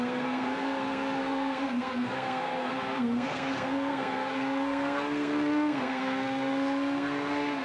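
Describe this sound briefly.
Four-cylinder rally car engine heard from inside the cockpit at high revs, its pitch climbing slowly through each gear and dropping sharply at the gear changes several times.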